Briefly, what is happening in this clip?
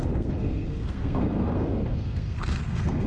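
Top-handle chainsaw cutting into a pine trunk, its engine pitch dipping and rising as it loads up in the cut.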